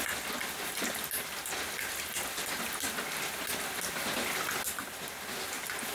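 Spatula stirring thick emulsified body butter cream in a stainless steel pot, with irregular light clicks and taps against the pot.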